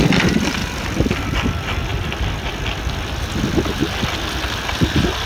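A child's bicycle rolling along a gravel road: a steady rolling tyre noise with a low rumble underneath.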